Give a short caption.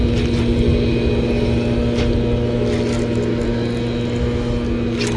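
Steady hum of a motor from grounds-work machinery, with wind buffeting the microphone underneath.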